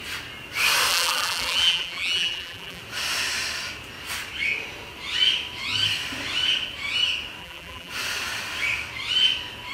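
Hard breathing from a person doing kettlebell goblet squats, with several long breaths out. A high chirping call, mostly two short falling notes at a time, repeats every few seconds.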